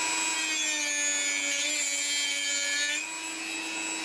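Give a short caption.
Handheld high-speed rotary tool running with a steady whine as it grinds glue recesses into the side of a surface plate. Its pitch sags slightly under load.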